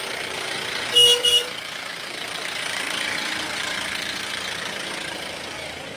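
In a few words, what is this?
vehicle horn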